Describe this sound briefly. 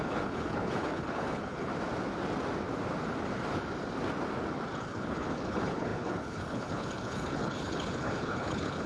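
Steady rumbling roar of a freight train of covered hopper wagons rolling past.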